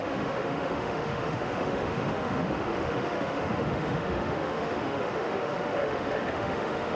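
Claas Jaguar 950 forage harvester running steadily, a dense, even machine noise with no change in pitch.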